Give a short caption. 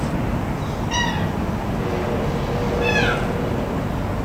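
A cat meowing over and over.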